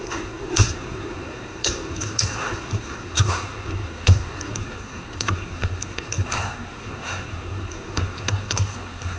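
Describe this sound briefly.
Light, sharp clicks and taps of a metal stabilizer wire being fitted into the clips of an IBM Model F keyboard's plastic key-housing plate.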